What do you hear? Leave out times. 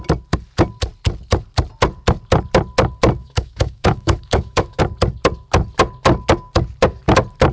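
Cleaver chopping dried red chillies on a thick round wooden chopping block.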